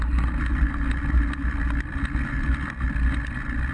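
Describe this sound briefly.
Mountain bike riding fast over a dirt trail, heard from a bike-mounted action camera: a steady low rumble of tyres and wind buffeting the microphone, with scattered small rattles and knocks from the bike on the rough ground.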